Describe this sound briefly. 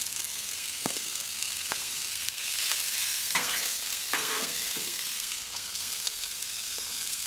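Carne asada sizzling on a hot Blackstone steel griddle.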